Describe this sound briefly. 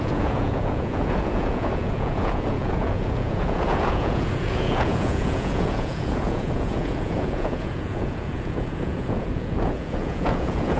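Wind rushing over the microphone while riding a Honda BeAT scooter, with the scooter's engine and passing traffic running steadily underneath.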